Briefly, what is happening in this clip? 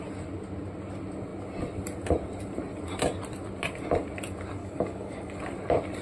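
Stainless steel wire whisk stirring thick banana bread batter in a glass bowl, with irregular clinks where the wires knock against the glass, about seven in all.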